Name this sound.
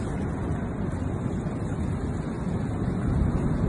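wind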